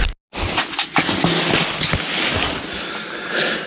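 Handling noise from ice-fishing gear as the jig is let back down: a cluster of sharp clicks at the start, then scattered irregular knocks and rustling over a steady hiss.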